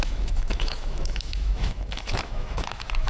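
Plastic packaging of a cat-paw jelly crackling and clicking as it is handled and opened: an irregular run of sharp crackles.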